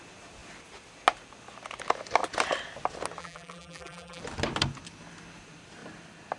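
An interior door being opened: a sharp latch click about a second in, then a cluster of knob and latch rattles, and a soft thump about four and a half seconds in, with a few light clicks and steps after.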